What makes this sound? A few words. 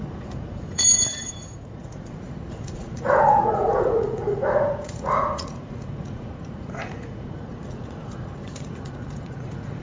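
dog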